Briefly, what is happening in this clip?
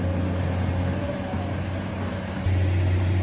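Komatsu PC210 excavator's six-cylinder diesel engine running steadily with a deep, even hum as the machine tracks through mud.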